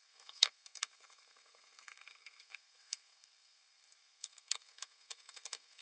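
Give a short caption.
Scattered small metal clicks, taps and rattles as a PC power supply's sheet-steel case, screws and wiring are handled during reassembly.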